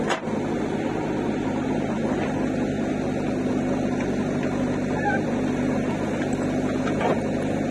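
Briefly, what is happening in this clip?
JCB 3DX backhoe loader's diesel engine running steadily under load as the backhoe digs and swings soil, with scattered knocks and clanks from the bucket and falling soil.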